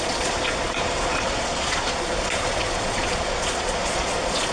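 Metal spoon mixing ground chicken with minced garlic and ginger in a glass bowl: a steady wet squishing, with a few light clicks of the spoon against the glass.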